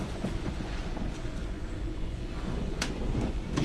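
Hands gripping and working a bare foot and ankle during a chiropractic extremity adjustment, with two short sharp clicks close together about three seconds in.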